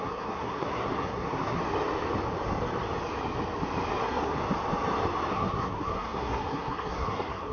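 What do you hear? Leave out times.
Passenger coaches of an Indian Railways express train rushing past close by at speed.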